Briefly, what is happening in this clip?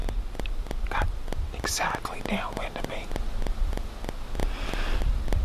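A man whispering close to the microphone through a cloth face mask, in short breathy phrases with pauses, over a low steady rumble.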